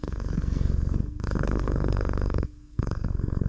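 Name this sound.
cat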